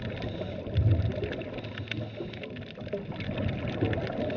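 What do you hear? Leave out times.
Muffled underwater noise heard through a sealed GoPro dive housing: a low, dull rumble that swells irregularly, with gurgling surges from scuba regulator exhalation bubbles.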